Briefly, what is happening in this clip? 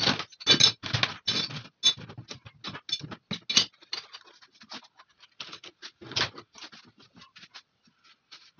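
Small steel parts of a stripped TT pistol clicking and clattering as they are handled and gathered into a plastic tray. Later comes a stretch of sliding and rustling as a large sheet is spread over the table.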